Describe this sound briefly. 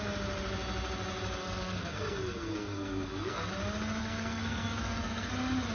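Electric drill spinning the drive shaft of a pair of homemade metal differential axles, its motor whining along with the whir of the gears. The pitch climbs, holds, and falls again several times as the drill's speed is varied.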